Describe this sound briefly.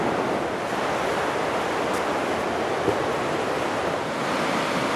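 Rushing white water of the Oulanka river rapids, a steady roar of water noise.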